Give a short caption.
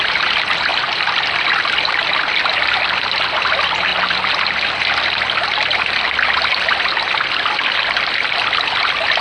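Garden pond fountain jet and small spillway waterfall splashing steadily into the pond: an even, unbroken trickling and splashing of falling water.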